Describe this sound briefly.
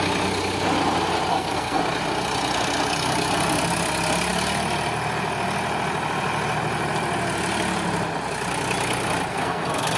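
Sonalika DI 745 tractor's three-cylinder diesel engine running steadily while pulling a tyne cultivator through loose soil.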